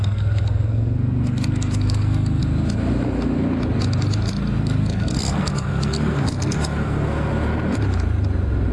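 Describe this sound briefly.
Polaris Ranger XP 1000 UTV's twin-cylinder engine running under load while crawling through tall brush, its pitch rising and falling.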